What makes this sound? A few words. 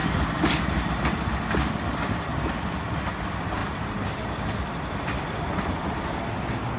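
rail car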